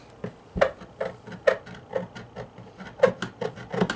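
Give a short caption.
Metal tool tip scraping the corroded metal base contact of an LED flood bulb, a rasping run of rapid short strokes that cleans the corrosion off so the bulb can make contact.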